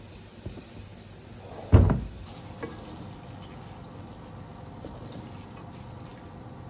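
A kitchen cabinet shutting with one sharp thump about one and a half seconds in, over a steady faint hiss. A few light metal clicks follow, from tongs against a frying pan.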